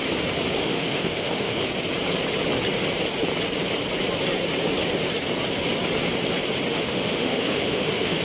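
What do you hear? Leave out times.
Heavy downpour of rain, a loud, steady hiss of rain hitting wet pavement and tables.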